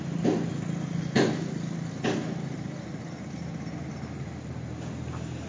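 Kubota MU5501 tractor's four-cylinder diesel engine idling steadily, with three sharp knocks about a second apart in the first half.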